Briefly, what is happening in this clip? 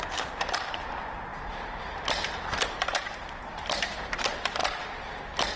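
Airsoft guns firing.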